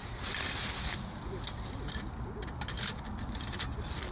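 Plastic bag crinkling, then sharp clicks as lumps of charcoal are dropped one by one into a small metal fire grill.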